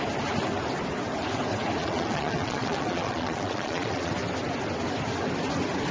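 Chicken-feet yellow-skin peeling machine running: a loud, steady mechanical din with no distinct rhythm.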